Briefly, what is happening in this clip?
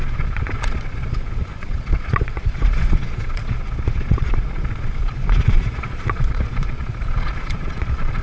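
Mountain bike ridden fast over a dirt singletrack: tyres running over dirt and roots, with frequent short rattles and knocks from the bike over bumps, and wind rumbling on the microphone.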